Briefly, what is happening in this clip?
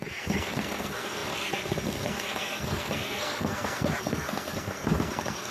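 Stick vacuum cleaner running with a steady motor whine.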